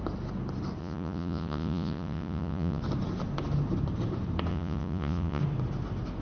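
Chalk tapping and scratching on a blackboard while writing, short sharp ticks scattered through, over a steady low rumble.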